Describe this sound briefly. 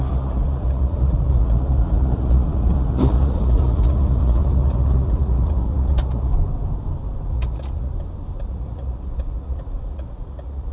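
A car driving.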